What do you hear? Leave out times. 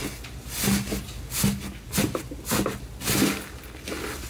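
Hands kneading, pressing and pulling thick slime, making many short sticky crackles and pops.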